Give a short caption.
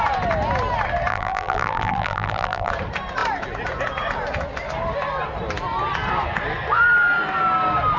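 Many overlapping voices shouting and calling out across a softball field, with a steady low rumble underneath.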